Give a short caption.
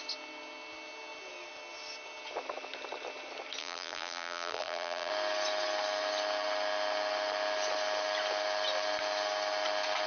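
A motor hum whose whine rises slowly in pitch.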